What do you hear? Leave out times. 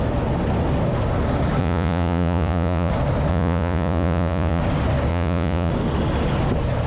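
Massey Ferguson 86 combine harvester running steadily while cutting wheat: a continuous drone of the engine and the cutting and threshing works, heard from the open driver's seat.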